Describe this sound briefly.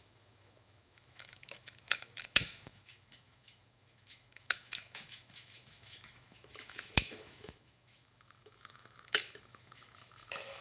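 Fireplace fire crackling: irregular sharp pops and snaps, some loud, over a low steady hum.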